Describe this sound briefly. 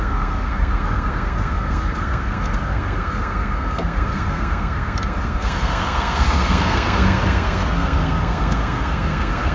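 A steady high-pitched whine runs under hand-handling noises at a car's steering column.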